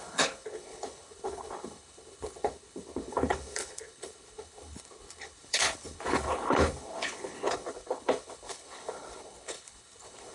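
Scattered small clicks, scrapes and light knocks of a flathead screwdriver prying at the parts of a 3D printer's metal power supply unit and its acrylic cover, with a sharper click about five and a half seconds in and a run of knocks just after.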